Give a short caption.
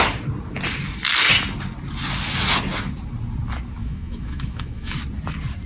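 Hook-and-loop wrist strap of a Reusch Attrakt Gold X Evolution Cut goalkeeper glove being pulled open and pressed shut.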